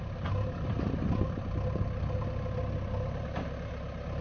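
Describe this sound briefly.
JCB backhoe loader's diesel engine running steadily as its front loader bucket pushes sandy earth.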